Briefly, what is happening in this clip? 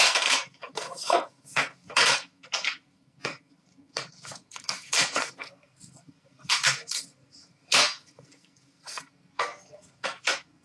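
Sealed box of trading cards being unwrapped and opened: a long run of irregular, sharp crackles and crinkles of plastic wrapping being torn off and crumpled, with clicks of the cardboard box being handled.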